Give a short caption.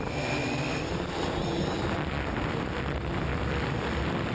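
Hexacopter's six brushless electric motors and propellers running in flight, heard from a camera mounted on the craft: a loud steady whir with a hum and rushing noise.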